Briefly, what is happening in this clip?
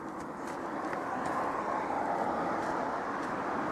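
A road vehicle passing by.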